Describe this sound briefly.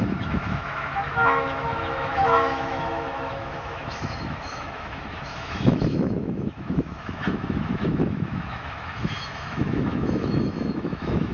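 Freight train cars rolling slowly past, their wheels rumbling and clattering over the rails.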